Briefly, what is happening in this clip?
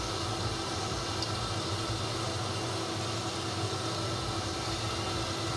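Besan-and-onion pakoras deep-frying in hot oil: a steady sizzle, with a steady hum underneath.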